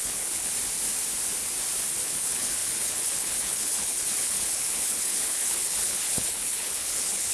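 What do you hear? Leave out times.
A tall waterfall, about 100 feet, falling in spate after a day of rain, heard close to its foot: a loud, steady rush of water crashing into the pool below.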